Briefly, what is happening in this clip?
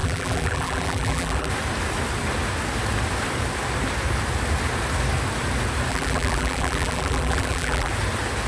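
Steady rain falling on dense broad-leaved foliage such as banana leaves, an even hiss of drops with a low rumble underneath.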